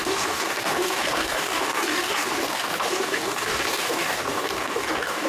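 Water splashing and trickling, a steady stream of small splashes as a hand stirs and scoops in a shallow pool among low plants.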